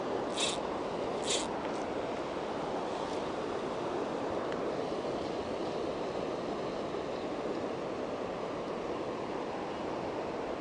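Mountain stream water rushing steadily over rocks. Two short sharp clicks sound about a half and one and a half seconds in.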